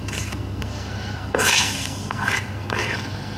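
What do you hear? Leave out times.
Metal spoon and plastic mixing bowl knocking and scraping as thick icing is poured out and spread onto a sponge cake: a few sharp clicks.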